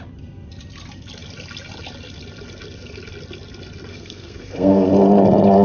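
A stream of liquid splashing into a urinal, faint at first. About four and a half seconds in, a loud, steady pitched sound comes in over it and lasts about two seconds.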